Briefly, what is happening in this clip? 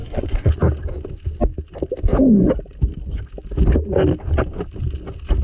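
Underwater sound of a diver's exhaled air bubbling and gurgling in several short bursts, over a steady low rumble, with many clicks and knocks from handling.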